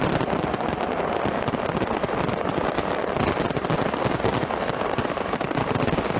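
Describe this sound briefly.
Large fireworks display.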